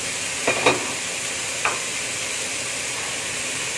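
Mung bean sprouts and vegetables sizzling in a wok, with a wooden spatula knocking against the pan a few times in the first two seconds, then a steady sizzle.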